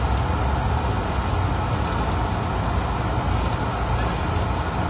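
Steady low drone and hiss of airliner cabin noise, an engine and airflow rumble that holds level throughout.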